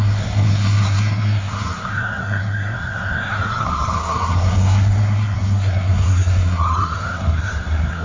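Fire truck sirens wailing, twice rising, holding and then slowly falling, over a loud steady low drone of engines.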